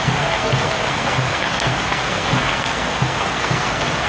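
Steady outdoor background hiss, like light rain pattering, with a few faint ticks and soft low bumps.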